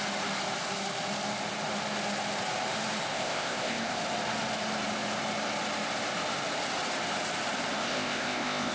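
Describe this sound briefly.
Forage harvester at work with tractors alongside: the steady drone of the machine chopping maize and blowing it out of its spout, over a low engine hum.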